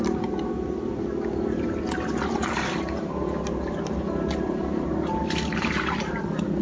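Water splashing in a weedy pond in two short bursts, about two and five and a half seconds in, as a fish thrashes at the surface. A steady low hum runs underneath.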